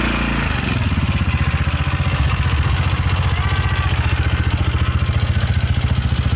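Small ATV engine running, steady at first, then with a fast, even pulsing from about half a second in as the quad moves off.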